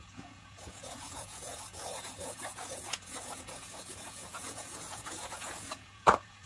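Graphite pencil scribbling fast loops across a sketchpad sheet: a faint, scratchy rubbing that runs for about five seconds and then stops, followed by a single sharp knock near the end.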